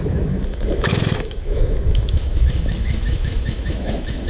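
A short mechanical rattle, about a third of a second long, a second in, over a faint outdoor background.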